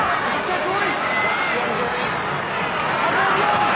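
Stadium crowd noise: a steady din of many voices with a few scattered shouts.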